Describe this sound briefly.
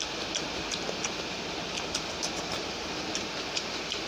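A person eating rice by hand at close range.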